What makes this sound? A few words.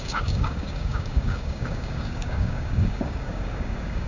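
human voice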